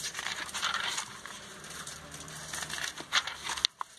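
Glossy paper catalog pages being turned, with a rustling swish in the first second or so and a few sharp paper snaps or taps near the end. A low steady hum underneath stops suddenly shortly before the end.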